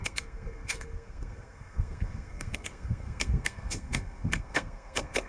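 Hammer tapping a pipe clamp's fastening into a concrete wall to fix PVC electrical conduit: sharp taps in clusters, coming quicker near the end.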